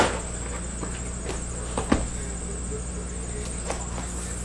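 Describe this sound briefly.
Plastic shrink wrap being picked at and peeled off a cardboard trading-card hobby box: scattered crinkles and small clicks from the hands and box. A steady low electrical hum runs underneath.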